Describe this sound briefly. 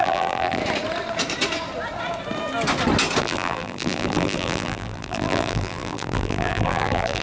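Background voices of spectators and players calling during a lacrosse game.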